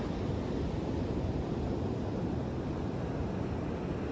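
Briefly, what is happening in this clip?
Ocean surf breaking on a sandy beach, a steady rushing noise with no breaks.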